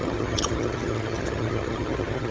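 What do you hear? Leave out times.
Close-up chewing and wet mouth smacking of a person eating rice and prawn curry, with scattered sharp clicks as fingers squish and gather rice on a stainless steel plate, over a steady low hum.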